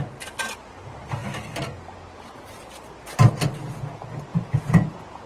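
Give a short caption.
Irregular metal clanks and knocks of a portable steel tent stove being set up and its chimney pipe fitted, with a few sharp knocks among softer handling sounds.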